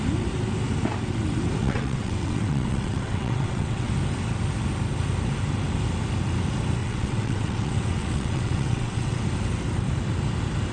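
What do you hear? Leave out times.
Many motorcycle engines idling together in a stopped column, a steady low rumble.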